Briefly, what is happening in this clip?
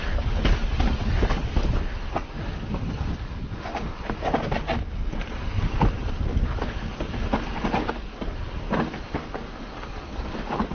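Mountain bike riding fast downhill over rough ground: a continuous clattering rattle of the bike with frequent sharp knocks and a low rumble.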